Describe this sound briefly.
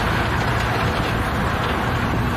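Kubota KX040-4 mini-excavator's diesel engine running steadily while the hydraulics raise the boom and curl the bucket.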